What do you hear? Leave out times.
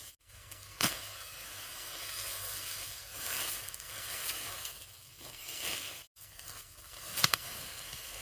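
Grass being cut by hand with a blade.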